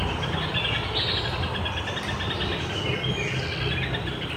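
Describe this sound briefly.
A flock of chickens in a poultry shed chirping and peeping, many short overlapping calls at once, over a low steady hum.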